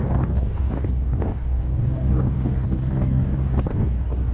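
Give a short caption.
Ford Bronco engine running at low revs while driving an off-road trail.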